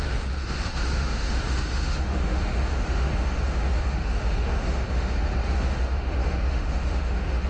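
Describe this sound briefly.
Snowmobile engine running at trail speed under a steady rush of noise.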